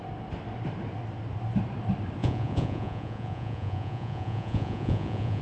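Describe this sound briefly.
Level-crossing bell ringing in a steady, evenly repeating tone while an MRT300-series diesel railcar approaches, its engine and running gear growing steadily louder.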